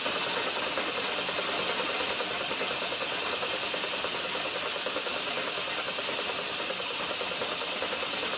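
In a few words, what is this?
lathe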